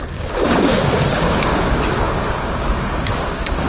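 Small sea waves washing and surging against rocks at the water's edge, the wash swelling about half a second in and hissing on, with wind rumbling on the microphone.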